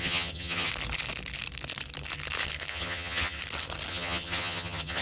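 Thin plastic packaging crinkling and tearing as a small toy piece is unwrapped by hand: a dense run of crackles that ends in one sharp crack.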